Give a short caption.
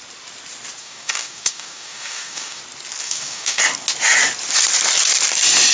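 Wood fire crackling, with scattered sharp pops and snaps.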